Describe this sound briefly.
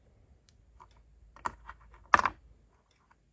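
Light, scattered clicks and taps of small TopB mechanical fidget parts being handled and fitted together.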